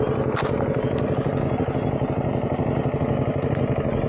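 A small engine running steadily nearby with an even, fast chugging beat. Two short sharp clicks sound over it, about half a second in and near the end.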